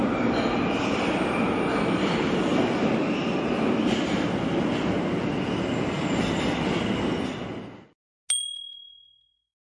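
Tokyo Metro Ginza Line subway train pulling into an underground platform: a steady rumble of wheels and motors that cuts off abruptly about seven and a half seconds in. Shortly after, a single bright ding rings out for about a second.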